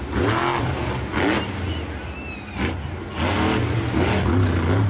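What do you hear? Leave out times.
Over Bored monster truck's supercharged V8 engine revving hard in repeated throttle bursts, its pitch sweeping up and falling back again and again as the truck drives over the dirt jumps.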